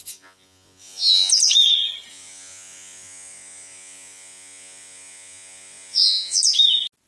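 A bird chirping: two short bursts of high, quick chirps, about a second in and again near the end, with little else between them.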